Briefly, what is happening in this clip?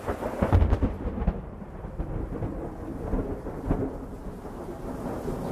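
Steady rain falling.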